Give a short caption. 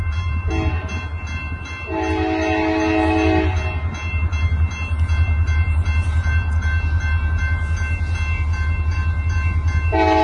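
CSX diesel locomotive's multi-chime air horn sounding several blasts in the long, long, short, long grade-crossing signal as the train approaches, over the steady low rumble of its diesel engine.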